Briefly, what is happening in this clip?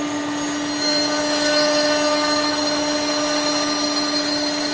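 CNC router milling a block of wood: the spindle runs with a steady pitched tone under the rasping of the cutter.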